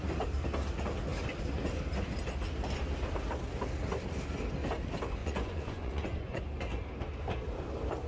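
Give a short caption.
Old steel passenger coaches and a caboose rolling slowly past close by, their wheels clicking and knocking steadily over the rail joints.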